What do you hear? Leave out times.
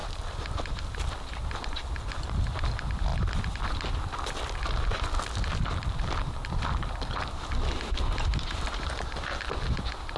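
Footsteps of people walking over dirt and rubble, irregular steps with scuffs, over a low uneven rumble from the moving handheld camera.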